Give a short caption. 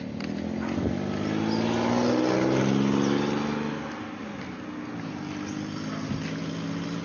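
Road traffic: a motor vehicle passes close by.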